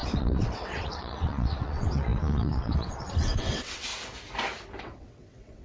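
Small birds chirping over garden background noise, with a few low thumps. About four seconds in it drops to quiet indoor room tone.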